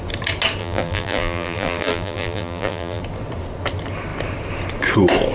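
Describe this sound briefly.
Small hand screwdriver driving a tiny screw into a plastic model-kit part, with irregular light clicks and taps as the part and tool are handled.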